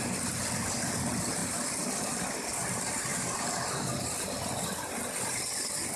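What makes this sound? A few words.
model train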